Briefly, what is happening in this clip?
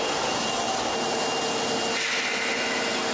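Osaka Metro Tanimachi Line subway train standing at an underground platform, its machinery giving a loud, steady whir with a steady hum.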